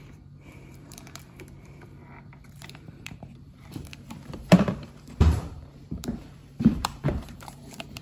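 Small clicks, taps and scrapes of a thin metal tool and pliers working a white plastic flipper-assembly piece out of its metal bracket on a Samsung refrigerator door, with a few sharper knocks about halfway through and more near the end. A faint steady hum runs underneath.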